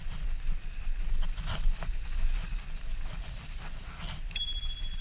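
Bicycle in motion with a low rumble and light rattling, then a bicycle bell rung twice near the end, two sharp dings a little under a second apart with the ring hanging on.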